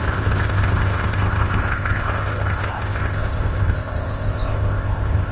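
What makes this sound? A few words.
backhoe loader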